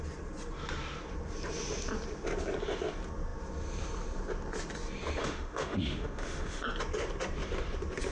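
Gift-wrap paper rustling and small boxes being handled as a present is unwrapped, with scattered light clicks and taps. A short vocal sound cuts in about five and a half seconds in.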